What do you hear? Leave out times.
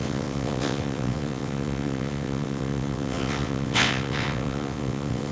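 Steady low hum of running machinery with several held tones.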